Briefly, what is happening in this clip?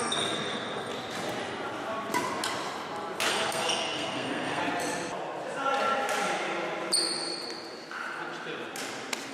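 Badminton play in a large, echoing sports hall: irregular sharp hits of rackets on shuttlecocks and short high squeaks of court shoes on the wooden floor, over background chatter of voices.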